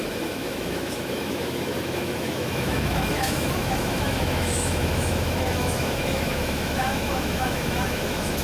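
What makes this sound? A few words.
bus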